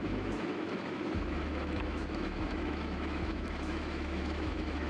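Steady rushing noise of a mountain bike running fast down a dirt forest trail: wind on the handlebar-mounted camera's microphone mixed with the tyres rolling over dirt.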